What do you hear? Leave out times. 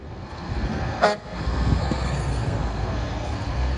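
Straight-piped semi-truck diesel engines pulling trailers away, loud and deep, the exhaust note climbing and dropping back with each gear shift as several trucks in turn accelerate past.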